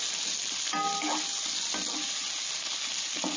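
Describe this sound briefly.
Sliced onions, green chillies and tomato frying in coconut oil in a non-stick kadai, sizzling steadily while a wooden spatula scrapes and knocks against the pan over and over.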